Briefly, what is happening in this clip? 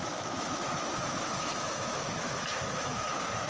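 Fast-flowing floodwater rushing steadily.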